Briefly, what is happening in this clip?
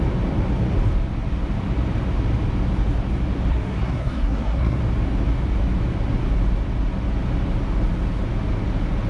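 A car cruising on an expressway: steady, deep rumble of tyres on the road and engine, even and unbroken throughout.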